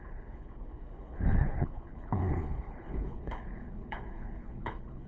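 A refrigerator door is pulled open with a couple of soft thumps and rustling. Then come several light, irregular clicks over a faint steady low hum.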